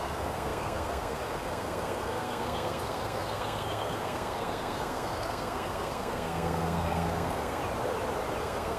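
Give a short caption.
Outdoor mountain-forest ambience.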